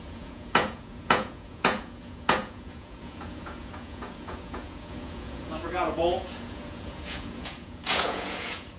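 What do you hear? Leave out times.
Sharp metal clanks and knocks of wrenches working on a Ford 390 FE V8 as its starter is unbolted. There are about nine separate knocks, and two short noisy bursts.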